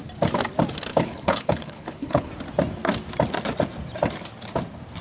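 Old wooden roof shingles being pried and ripped off the roof deck with shingle tear-off forks: irregular sharp cracking and splintering of wood, about three snaps a second.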